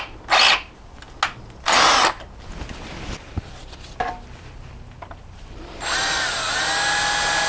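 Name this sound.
cordless drill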